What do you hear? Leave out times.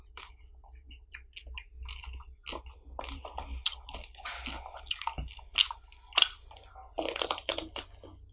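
Close-miked biting and chewing of ice cream bars with hard chocolate coatings: many sharp cracks and crunches of the shell as it breaks, in bursts with short pauses between bites, and moist chewing between them.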